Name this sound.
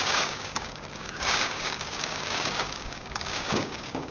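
plastic bag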